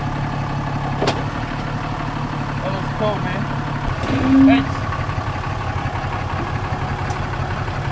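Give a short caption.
A pickup truck's engine running steadily at low revs as it crawls over rock, with indistinct voices at times.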